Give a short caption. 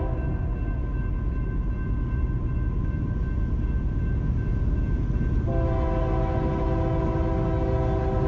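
Diesel freight locomotive's air horn sounding the grade-crossing signal.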